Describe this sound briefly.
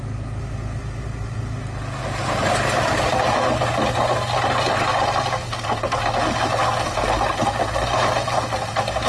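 Diesel engine of a Komatsu D51PX crawler bulldozer running steadily, with clanking and rattling from its tracks and the stone and debris being pushed.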